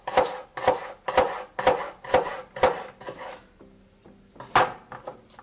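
Kitchen knife slicing a red onion lengthwise on a wooden cutting board, cutting through onto the board about twice a second for three and a half seconds. The cutting stops and gives way to quieter handling sounds, with a single louder knock about four and a half seconds in.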